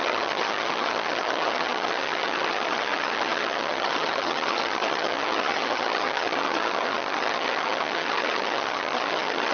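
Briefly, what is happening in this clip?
Motorcycle riding at a steady road speed: a continuous, even rushing noise with no clear engine note or gear changes.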